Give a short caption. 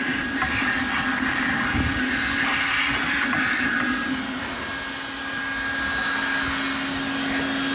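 Wet/dry shop vacuum running with a steady drone as it sucks pieces of cinnamon-toast cereal up its hose.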